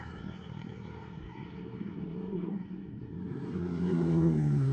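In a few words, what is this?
race car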